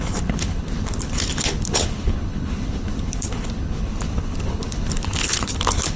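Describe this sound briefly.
Plastic packaging being crinkled and torn by hand as the parts of a card model kit are unwrapped: irregular crackles and rustles.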